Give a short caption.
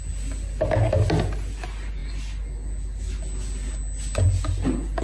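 Light knocks, clicks and rubbing of kitchen utensils and dishes being handled.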